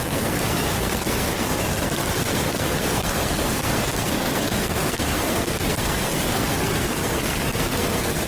Near Puumala, Finland - Rain and Ravens
Winter time on the shore of lake Saimaa. Thawing ice combined with slushy rain caught by branches of overarching trees. Several calls of ravens and other unidentified birds (send me an email of you recognise it).
M/S recording (Schoeps rig). Post: Excerpting, EQing, slight Multiband Expansion. No overlay, no cut.